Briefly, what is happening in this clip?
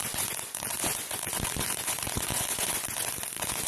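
Ground firework fountain burning: a steady hiss thick with rapid crackling pops as it throws out crackling sparks.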